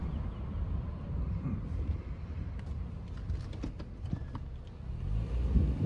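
Wind buffeting the microphone in a low, uneven rumble, with a few faint ticks in the middle and a stronger gust near the end.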